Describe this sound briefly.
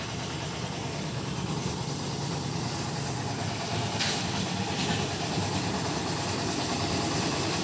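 Engine of a small portable concrete mixer running steadily while its drum turns, mixing concrete, with a few short clanks over it.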